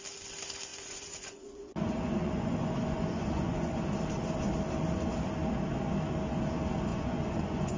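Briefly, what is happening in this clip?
Flat steel pieces clinking and tapping as they are stacked on an anvil.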